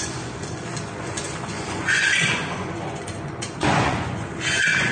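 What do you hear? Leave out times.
Metal hand tools and parts clinking and clanking in irregular knocks.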